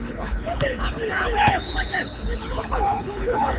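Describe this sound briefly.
Indistinct chatter and talk among spectators on the sideline.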